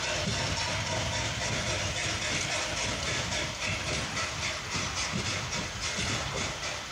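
Steam train hauled by Pt47 locomotive Pt47-65 moving through the station yard. A quick, even rhythm of hissing beats, about three to four a second, over a low rumble, slowly growing fainter.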